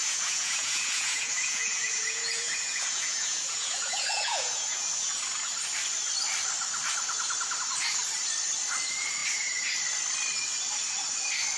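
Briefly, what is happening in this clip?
Outdoor nature ambience.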